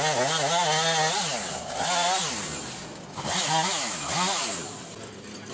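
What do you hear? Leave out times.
Husqvarna chainsaw cutting limbs of a fallen tree, revving up and down again and again with short drops toward idle. The audio is fast-forwarded along with the footage.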